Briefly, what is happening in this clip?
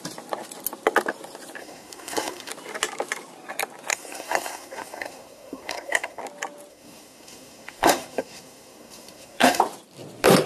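Chisel chopping out the waste between saw kerfs in a clamped wooden block.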